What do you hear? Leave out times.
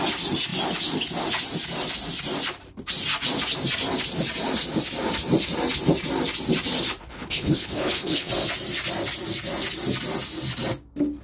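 A hand tool scraping back and forth across an insulation board in fast, even strokes, like sanding or rasping the board's face.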